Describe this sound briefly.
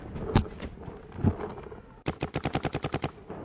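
Paintball markers firing.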